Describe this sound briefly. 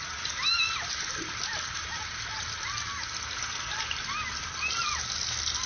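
Tap water running from a bathroom faucet into the sink and over a two-week-old kitten being rinsed, with the kitten giving a string of thin, high mews.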